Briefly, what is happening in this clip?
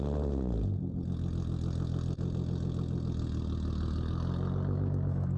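Volkswagen Golf GTI (Mk4) engine just after starting.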